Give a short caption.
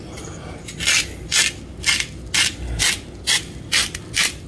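Hand-twisted salt and pepper grinders cranking over meat.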